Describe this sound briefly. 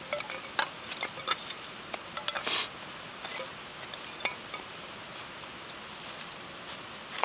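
A knife blade shaving curls off split wood sticks to make feather sticks.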